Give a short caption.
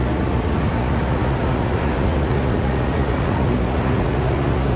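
Kawasaki Z900's inline-four engine running under way, its pitch climbing slowly through long pulls and dropping back at each gear change, over a strong rush of wind noise.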